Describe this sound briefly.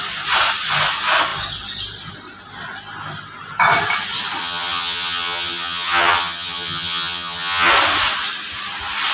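A hiss with scattered metal clinks and knocks from handling an engine block hanging from a shop crane.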